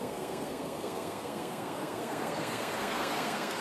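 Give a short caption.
Small waves breaking and washing up on a sand beach.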